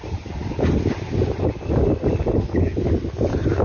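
Wind buffeting the microphone outdoors: an uneven low rumble that swells and dips.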